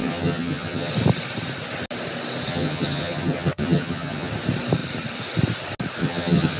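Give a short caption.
Toy electric trains running on plastic track.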